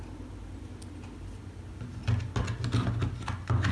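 Light clicks and small knocks of a hand handling a small screwdriver and a clear plastic parts box on a table. They come in a quick cluster of taps with a few dull thuds, starting about two seconds in after faint room noise.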